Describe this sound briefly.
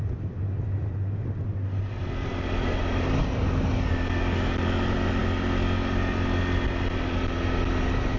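ATV engine running steadily under way, a continuous drone.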